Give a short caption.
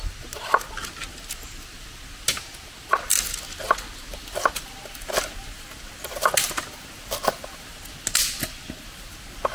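Knife chopping on a cutting board.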